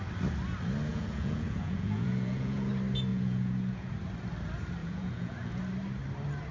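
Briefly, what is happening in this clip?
Scooter and motorbike traffic passing close on a busy street, over a background of people's voices.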